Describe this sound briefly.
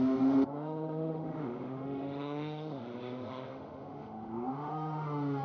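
Race-prepared classic Fiat 500 slalom car's engine revving hard, its pitch climbing and dropping again and again as the car accelerates and lifts off through gear changes and bends. The sound jumps abruptly a couple of times where shots from different spots are joined.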